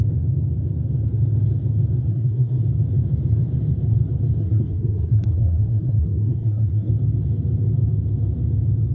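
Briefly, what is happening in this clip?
Steady low rumble of a passenger train running at speed, heard from on board.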